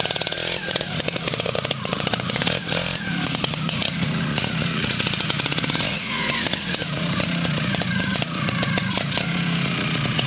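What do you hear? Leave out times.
Trials motorcycle engine running at low revs with throttle blips, the pitch rising and falling as the bike crawls over roots and up a steep dirt slope.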